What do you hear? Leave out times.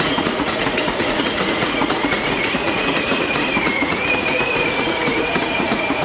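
Subway train noise.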